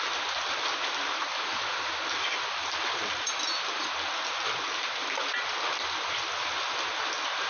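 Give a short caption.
Running water splashing steadily over a motorcycle's rear brake caliper held in the hand as it is rinsed, with a few light metallic clinks from the caliper and tools.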